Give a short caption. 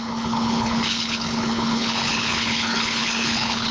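Automatic knife sharpener on a Pöttinger Jumbo loader wagon: its grinding wheel rasps against the serrated cutter knives, the grinding noise swelling and dipping irregularly over a steady hum.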